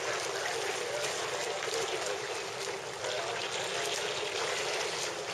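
Steady splashing and churning of pool water from swimmers kicking with fins and stroking, with a few sharper splashes.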